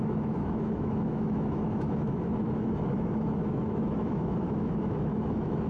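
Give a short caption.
Airbus A320 cabin noise in flight: the even drone of the jet engines and airflow past the fuselage, with a steady low hum running through it.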